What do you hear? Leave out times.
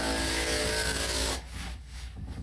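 Electric dog grooming clippers fitted with a #3 3/4 blade running steadily.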